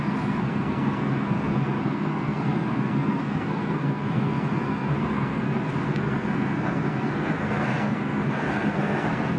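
Fire engine running, a steady loud drone with a constant low hum.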